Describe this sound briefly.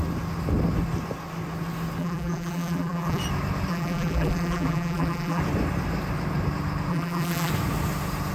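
Small fishing boat's engine running steadily under way, with water splashing against the hull.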